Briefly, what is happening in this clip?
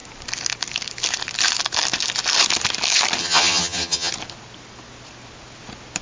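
A 2007-08 Fleer Ultra hockey card pack's foil wrapper is torn open and crinkled in the hands.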